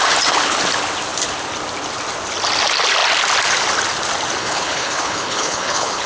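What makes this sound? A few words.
waves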